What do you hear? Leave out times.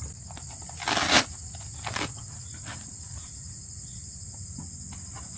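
Insects, crickets by their sound, trilling in a steady high-pitched chorus.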